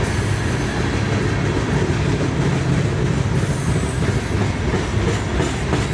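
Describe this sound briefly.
CSX freight train of hopper cars rolling past at speed: a steady rumble of steel wheels on rail.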